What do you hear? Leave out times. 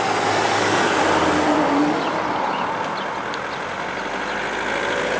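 Cars driving past on the street, with tyre and engine noise.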